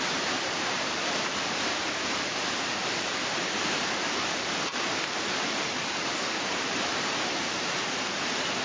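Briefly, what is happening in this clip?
A waterfall: water rushing steadily over a broad, tiered cascade, a loud and unbroken noise throughout.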